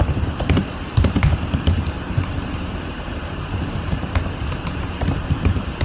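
Typing on a computer keyboard: scattered key clicks in two short runs with a lull in the middle.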